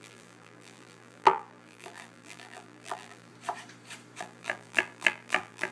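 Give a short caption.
Chef's knife slicing rolled-up basil leaves on a wooden cutting board.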